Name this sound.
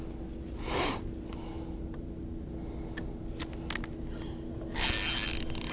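fishing reel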